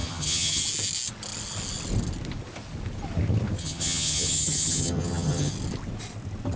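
Fishing reel's drag buzzing in two bursts of about a second each as a hooked striped bass strips line off the reel, over the low rumble of the trolling boat.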